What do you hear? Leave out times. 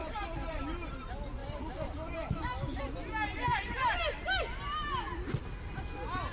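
Voices shouting and calling out across a football pitch during play, several at once and at a distance.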